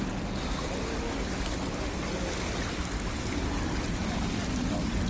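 Calm sea lapping and washing gently against concrete breakwater blocks, with steady wind on the microphone.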